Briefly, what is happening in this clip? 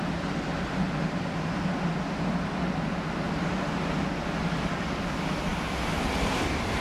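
N700-series Shinkansen passing through the station at high speed.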